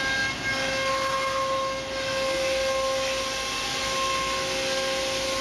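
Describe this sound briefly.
Selexx Chief CNC router cutting cabinet parts out of a sheet with a half-inch bit. It makes a loud, steady hiss with a high whine that fades in and out, and a lower tone that rises and falls now and then.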